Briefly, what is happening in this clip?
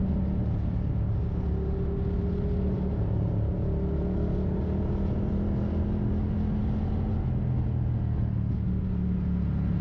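Ducati Diavel motorcycle engine running under way at fairly steady revs. Its note rises and falls gently with the throttle.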